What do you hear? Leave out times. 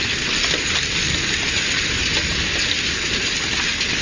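Hailstorm: small hailstones mixed with rain pelting a wooden deck in a steady, dense patter of fine ticks.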